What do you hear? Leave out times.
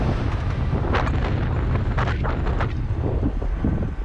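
Strong wind buffeting the microphone in a heavy, steady rumble.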